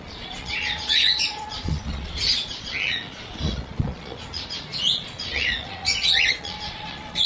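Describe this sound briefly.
Caged Java sparrows calling.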